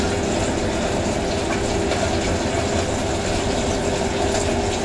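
Oil sizzling as food deep-fries in a pot, under a steady rumble with a constant hum from a kitchen range-hood fan.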